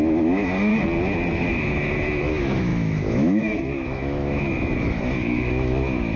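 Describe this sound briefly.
Motocross dirt bike engine revving hard and falling back again and again as the rider accelerates out of corners, shifts up and rolls off for the next turn, heard from on the bike.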